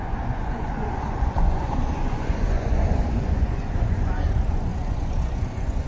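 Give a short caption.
Outdoor ambience: a steady low rumble with the indistinct voices of people passing by.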